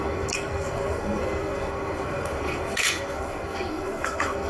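Thin plastic water bottle being handled and its cap twisted open: a few sharp plastic clicks, with one louder crackle about three seconds in and two quick clicks near the end.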